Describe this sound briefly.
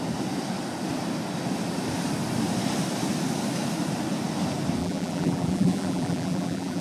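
Ocean surf washing steadily, with wind buffeting the microphone in occasional gusts.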